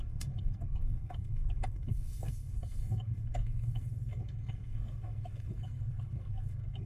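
Steady low rumble of a truck moving slowly in heavy rain, heard from inside the cab. Scattered sharp ticks of rain striking the vehicle come through it.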